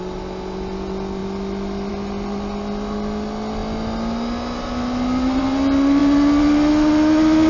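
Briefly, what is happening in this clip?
2019 Honda CB650R's 649 cc inline-four running through its stock exhaust, heard from under the seat while riding.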